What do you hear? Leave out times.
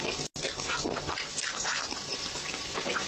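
Close-miked mouth sounds of eating soft chocolate cream cake: quick, irregular wet smacks and clicks of chewing and lips.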